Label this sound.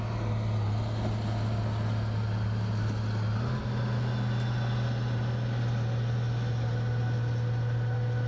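bulldozer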